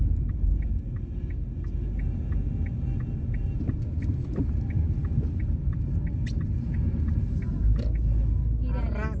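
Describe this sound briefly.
Low, steady rumble of engine and tyres inside a moving car.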